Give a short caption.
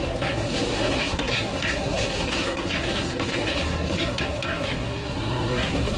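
Fried rice stir-frying in a wok over a high gas flame. A metal ladle scrapes and clanks against the wok many times over steady sizzling.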